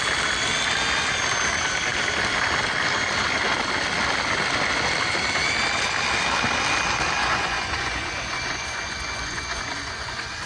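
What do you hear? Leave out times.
Avios C-130 Hercules RC model's four electric motors and propellers running with a steady whine that shifts in pitch with the throttle as it taxis.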